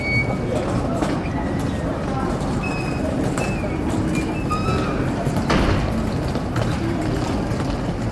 Knežev dvor, Kotor, Montenegro - Historic Kotor entrance
Pedestrians talking. A worker moves a noisy wagon.
Voix de piétons. Une personne déplace un chariot.